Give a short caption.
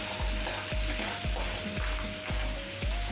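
Scallops in their shells sizzling in a metal wok as a metal ladle stirs them, with scrapes and clinks of shell and metal on the pan.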